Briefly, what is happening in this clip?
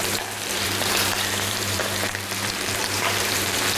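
Sliced red bell peppers, cabbage and floured chicken thighs sizzling in olive oil in frying pans, a steady hiss with a few short clicks.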